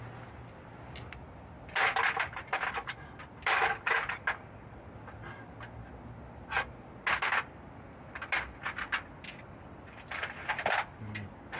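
Steel sockets clinking against each other in several short bursts of sharp metallic clinks, as a socket set is rummaged through for the right size.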